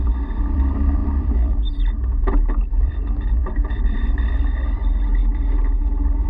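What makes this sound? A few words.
engine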